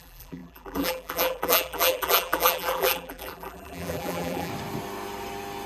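Rat-tail file rasping back and forth on metal, in quick even strokes of about three a second, for roughly two and a half seconds. A steady hum follows.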